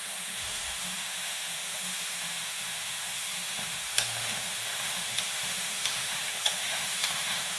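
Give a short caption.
Potato-and-corn-starch sticks deep-frying in hot oil: a steady sizzle.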